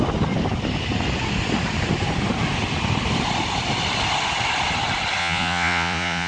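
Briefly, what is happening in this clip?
Wind buffeting the microphone over the steady wash of ocean surf.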